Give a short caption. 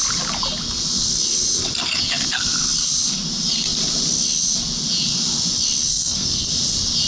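A chorus of insects.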